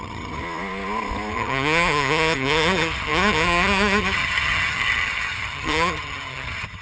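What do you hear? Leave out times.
Yamaha YZ125 two-stroke motocross bike's engine revving up and dropping back over and over as it is ridden around a dirt track, with wind rushing on the microphone.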